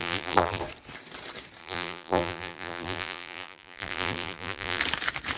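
Plastic crinkling and rustling as a bag is handled, in irregular bursts, cutting off abruptly just before the end.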